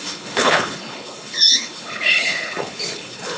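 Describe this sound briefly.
Ragdoll kittens mewing again and again, short high thin mews that rise and fall in pitch, with scattered sharp clicks and scuffles as they scramble in and around a foil duct tunnel inside a wire pen.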